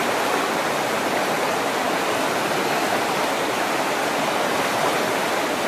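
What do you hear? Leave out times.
Whitewater rapids rushing: a steady, unbroken sound of churning river water.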